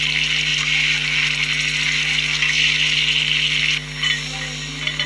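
Frying-pan sizzle with stirring, a steady hiss that drops away sharply about four seconds in, followed by a few light clicks, over a faint steady low hum.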